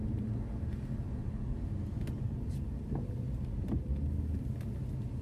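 Steady low engine and road rumble inside the cabin of a BMW being driven on a wet road, with a few faint ticks.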